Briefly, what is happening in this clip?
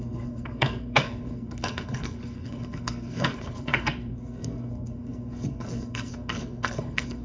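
Tarot cards being handled on a table: irregular taps, snaps and flicks as cards are shuffled and laid down, a few louder than the rest, over a steady low hum.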